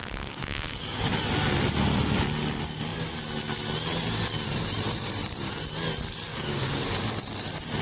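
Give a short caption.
Four-stroke brush cutter engine, a Honda GX35, running steadily while its nylon line cuts grass and weeds along a road curb. Road traffic passes alongside.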